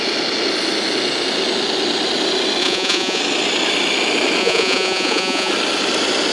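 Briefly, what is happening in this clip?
Radio-controlled Scania model truck running steadily as it drives, a continuous engine-like drone over the steady noise of a busy hall.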